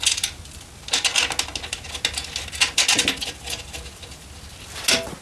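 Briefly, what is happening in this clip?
Irregular clicks, knocks and light metallic clatter of moped parts being handled and fitted by hand. A plastic mudguard is pressed into the painted frame, the rear swingarm is moved and a rear shock absorber is put in place.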